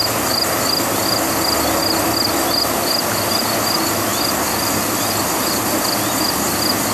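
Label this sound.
insect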